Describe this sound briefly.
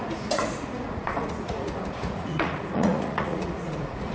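Kitchen knife mincing cilantro on a plastic cutting board: scattered, irregular knocks of the blade against the board.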